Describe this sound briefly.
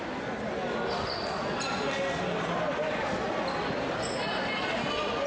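Crowd of spectators chattering in a large, echoing school gym, with scattered thumps and short high squeaks.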